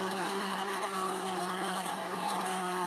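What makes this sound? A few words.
stick blender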